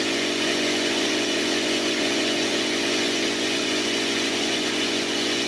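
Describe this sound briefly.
Steady machine drone with an unchanging hum of several tones over a hiss, like a motor running continuously.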